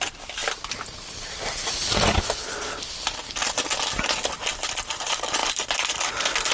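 A small plastic parts bag crinkling and rustling as fingers dig tiny ball bearings out of it, with light clicks of the bearings against each other. There is one louder thump about one and a half seconds in.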